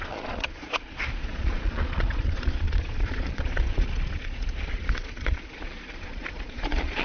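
Mountain bike riding fast down a dry dirt trail: wind rumbling on the action camera's microphone over the noise of tyres rolling on dirt, with sharp clicks and rattles from the bike over bumps.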